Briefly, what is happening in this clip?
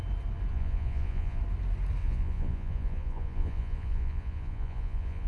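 Steady low rumble of a boat engine under way, with wind buffeting the microphone.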